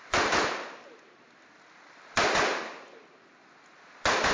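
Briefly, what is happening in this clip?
Colt M4 carbine in 5.56 mm, fitted with a Troy Claymore muzzle brake, fired semi-automatically in slow, aimed single shots.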